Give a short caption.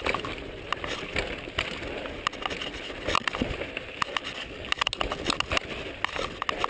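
Mountain bike ridden down rocky singletrack: tyres rolling and crunching over rock and gravel.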